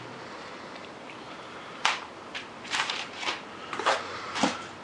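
Packing paper rustling and crinkling inside a cardboard shipping box as it is handled. The paper sounds come as a series of short, sharp rustles, starting about two seconds in.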